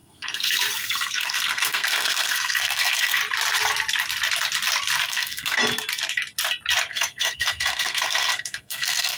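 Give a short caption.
Packet milk being poured into a metal kadai holding a little water, splashing steadily.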